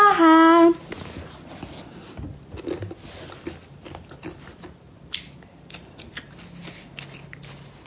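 A girl's drawn-out, exaggerated vocal cry lasting about a second and a half, high and falling in pitch. Then quiet, with scattered faint clicks and one sharper click about five and a half seconds in.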